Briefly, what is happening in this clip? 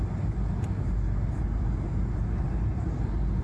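Steady low rumble of an Airbus A220-200 airliner.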